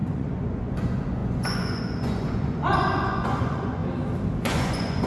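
Badminton rackets striking a shuttlecock in a rally: a series of sharp pings, some with a brief ringing note, spaced about half a second to a couple of seconds apart, the loudest about two and a half seconds in.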